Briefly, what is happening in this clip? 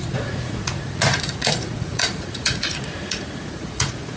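Light, irregular metallic clicks and ticks of a precision screwdriver working the small screws of a laptop's CPU heatsink, with the loosened screws and bracket being handled.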